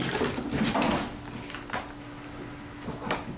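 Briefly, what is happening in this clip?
A few scattered light knocks and taps on a hardwood floor: a cat's paws as it dashes after a thrown toy and trots back.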